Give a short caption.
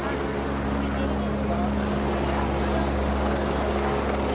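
Police helicopter flying low overhead.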